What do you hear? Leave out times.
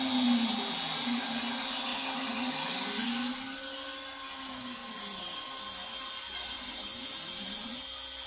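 X-Carve CNC router spindle making a shallow, slow cut in acrylic.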